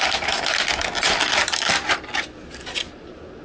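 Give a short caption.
Handling noise.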